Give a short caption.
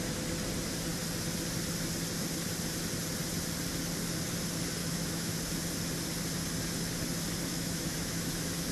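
Steady machine noise.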